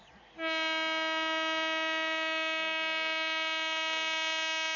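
Horn of an Indian Railways EMU local train sounding one long, steady blast that starts about half a second in and cuts off just before the end.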